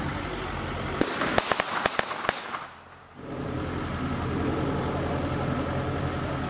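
A ragged string of about eight blank gunshots fired in quick succession over a steady engine drone. After a brief dropout, a Willys jeep's engine idles steadily.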